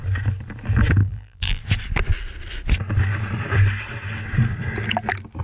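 Water splashing and sloshing as hands hold a bass in the shallows, with irregular knocks and a low rumble from a GoPro dipping in and out of the water.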